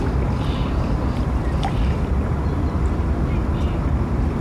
Dnieper river, Dnipro, Ukraine - Dnieper river [Dnipro]